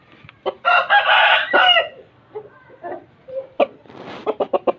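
An Aseel rooster crows once, a loud call of about a second that ends on a falling note. Near the end comes a quick run of short, sharp sounds.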